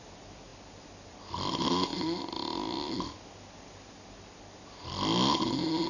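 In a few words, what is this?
snoring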